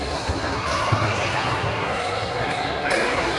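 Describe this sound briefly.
Basketball bouncing on a hardwood gym floor as it is dribbled, the thuds coming irregularly and echoing in a large hall, with players and spectators calling out.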